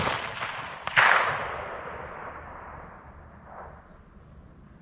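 A 6.5 Grendel bolt-action rifle shot rolling away across the range. About a second in, a second sharp report comes back and fades slowly over several seconds.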